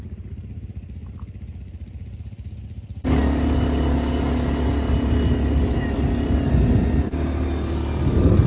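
ATV (quad bike) engine sound: a low rumble at first, then, about three and a half seconds in, a much louder steady engine drone as a quad is ridden along a dirt trail.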